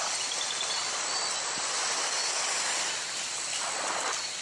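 Steady rushing of small waves washing onto a beach, mixed with a breeze, swelling a little about two seconds in.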